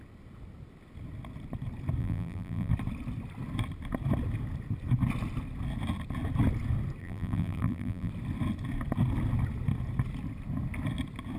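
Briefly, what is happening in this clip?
Paddling a tandem kayak: paddle blades splashing and water washing along the hull, with wind rumble on the microphone.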